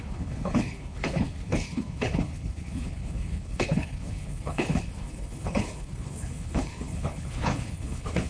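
Indian Railways ICF sleeper coaches rolling past on the adjacent track. Steel wheels clack over the rail joints about twice a second, unevenly spaced, over a steady low rumble.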